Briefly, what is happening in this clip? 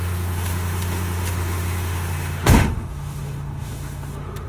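2007 Ford F-150's engine idling steadily just after a cold start, heard from inside the cab.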